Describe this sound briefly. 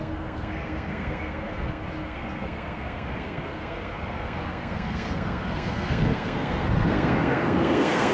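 Airbus A319-100 jet airliner's engines rumbling on the landing roll just after touchdown.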